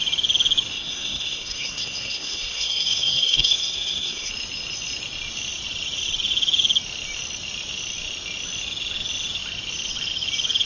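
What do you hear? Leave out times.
Insects chirping, a steady repeating pattern of short high trills and pulses.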